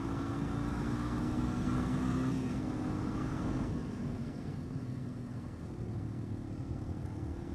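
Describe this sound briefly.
Yamaha TW200 dual-sport motorcycle's single-cylinder engine under hard acceleration.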